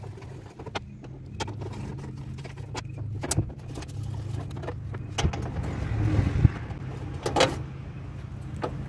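Socket ratchet and loose 10 mm bolts clicking and clinking as the radiator's top support piece is unbolted: scattered, irregular sharp metallic clicks over a steady low hum.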